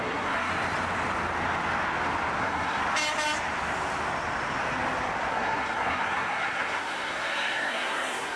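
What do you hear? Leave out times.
Steady roar of cars passing at highway speed, with car horns honking several times.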